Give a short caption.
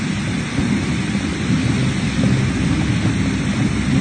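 Fast-flowing floodwater rushing in a torrent, with heavy rain falling: a steady, loud rushing noise.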